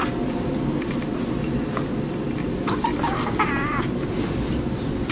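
Kitten mewing: a short high mew just after the start and another wavering mew about three seconds in, with a few light clicks between.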